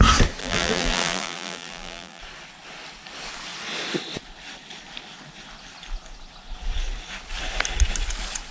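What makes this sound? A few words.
fish splashing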